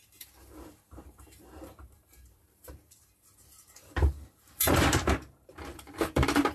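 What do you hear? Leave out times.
Clattering, knocking and rustling of a CRT monitor's chassis and circuit boards being handled and pulled apart to free the picture tube. It comes in irregular bursts.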